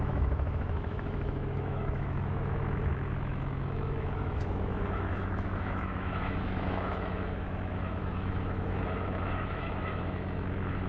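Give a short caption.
Guimbal Cabri G2 light helicopter hovering low as it comes in to land: a steady drone from its piston engine and rotors, with a high steady whine on top.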